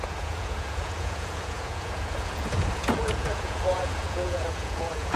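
Outdoor traffic ambience: a steady low rumble and hiss of city traffic, with faint distant voices in the second half and a sharp knock just before the end.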